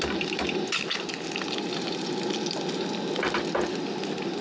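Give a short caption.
Eggs frying in a nonstick pan on a gas camp stove.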